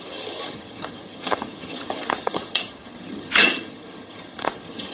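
A handful of sharp clicks and knocks at irregular intervals, the loudest about three and a half seconds in.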